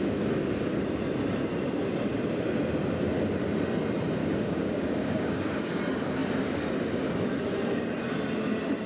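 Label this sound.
freight train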